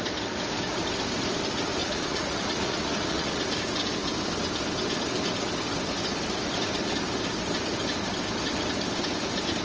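Bizon Z056 combine harvester at work cutting wheat: its diesel engine runs steadily under load, with a dense mechanical rattle from the machine.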